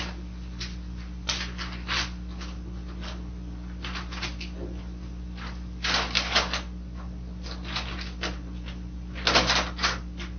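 Brown kraft wrapping paper rustling and crinkling in short bursts as it is lifted and folded over a box, loudest about six seconds in and again about nine seconds in.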